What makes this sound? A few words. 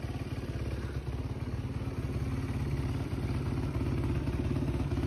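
dirt bike engine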